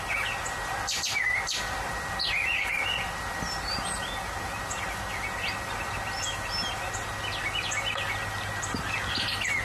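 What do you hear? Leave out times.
Songbirds calling outdoors: scattered short chirps and sharp chips.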